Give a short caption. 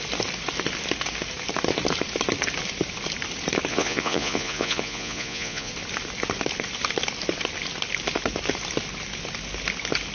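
Rain falling steadily: an even hiss with many separate drops tapping sharply on a surface.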